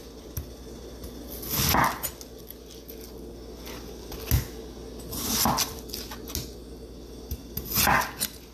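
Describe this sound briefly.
Kitchen knife cutting through watermelon onto a wooden cutting board.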